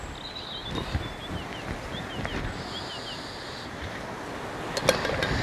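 A small bird calling outdoors in a run of short, quick, falling chirps over a steady low hiss, with a couple of sharp clicks about four and a half seconds in.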